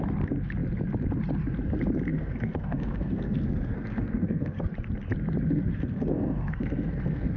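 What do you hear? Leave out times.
Dishwasher running, heard from inside the machine: water spraying and sloshing over the camera under a steady low hum.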